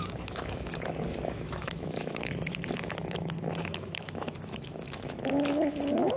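Stray kittens eating: a quick run of sharp little crunches and clicks, then a cat meows near the end.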